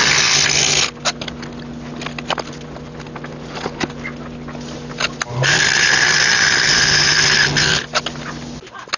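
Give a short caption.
Scroll saw with a Pegas #4 spiral blade cutting baltic birch plywood, a steady rasping buzz as the work is fed along the pattern lines.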